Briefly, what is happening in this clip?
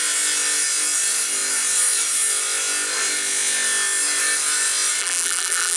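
Short handling knocks and rubs as a board is moved.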